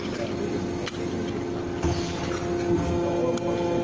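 Metal cutting press running with a steady hum, with sharp metallic clicks about a second in and again after three and a half seconds, over a background of voices.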